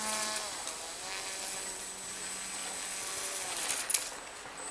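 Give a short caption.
Small electric motor of a battery-powered radio-controlled model sled whining under throttle.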